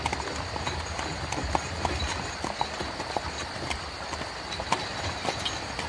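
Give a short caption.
A horse's hooves clip-clopping in an uneven run of knocks, over the steady low rumble of a horse-drawn carriage rolling along.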